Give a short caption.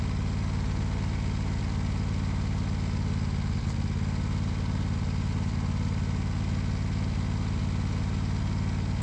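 Small petrol engine idling steadily.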